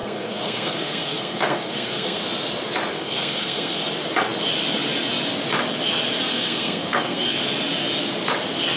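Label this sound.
toy robot motor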